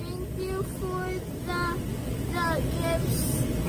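A child singing a few soft, short notes of a tune, over the steady bubbling of hot tub jets.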